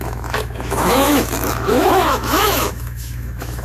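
Zipper of a fabric pencil case being unzipped, a rasping run of about two seconds that starts about a second in, its pitch rising and falling in a few strokes as the slider is pulled around the case.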